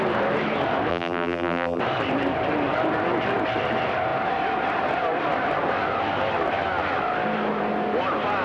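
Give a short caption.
CB radio receiving skip on channel 28: many distant stations' voices overlap into a garbled jumble under static.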